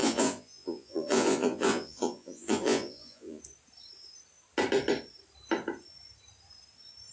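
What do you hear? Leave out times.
Several short runs of rapid knocking and rattling from a plastic fuel jug and a metal funnel being handled while two-stroke oil is mixed into the gasoline. Birds chirp faintly in the background.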